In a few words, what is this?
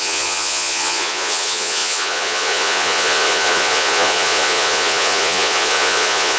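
table saw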